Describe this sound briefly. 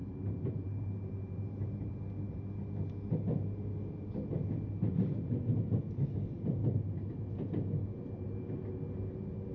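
Cabin noise of a 200 series Shinkansen train accelerating away from a station.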